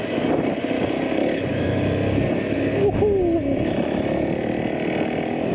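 Enduro motorcycle engine running steadily as the bike rides along a dirt trail.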